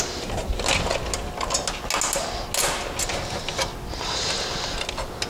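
Low-voltage control wires being handled and twisted together inside a heat pump's sheet-metal cabinet: sharp light clicks and ticks of wire and terminals against the metal, a couple just after the start and a quick cluster about one and a half to two and a half seconds in, then a soft rustle of the wires.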